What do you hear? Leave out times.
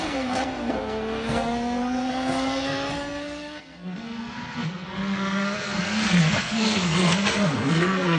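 Hyundai i20 R5 rally car's turbocharged 1.6-litre four-cylinder engine driven hard on gravel. Its pitch climbs and drops again and again with gear changes and throttle lifts, over the hiss of tyres on loose gravel.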